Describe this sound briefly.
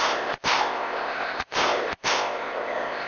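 A string of loud, irregular bangs from staged battle pyrotechnics, several coming in quick clusters.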